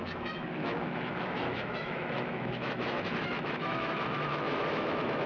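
Propeller aeroplane engine droning overhead, pulsing at first and then steady, growing louder about three and a half seconds in.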